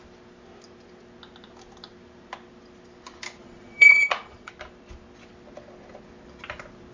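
Plastic clicks and taps from handling an AAS GSM cellular alarm control panel (2013 model), then a single short, high beep about halfway through as the panel powers back on after a restart.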